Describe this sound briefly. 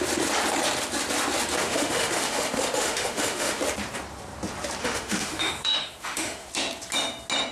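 Hand hammer striking red-hot iron bar stock on an anvil while forging a strap hinge.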